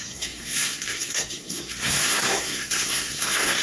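Paper packing wrap rustling and crinkling in several short handfuls as a fishing reel is unwrapped from it.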